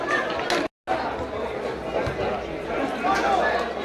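Spectators at a football ground talking and calling out, several voices overlapping, with a few sharp knocks among them. The sound cuts out completely for a moment about a second in.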